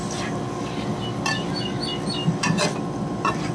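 Metal spatula scraping and clinking against a metal karahi while stirring a fried vegetable, chicken and egg mix, with a few sharp clinks about one, two and a half and three seconds in.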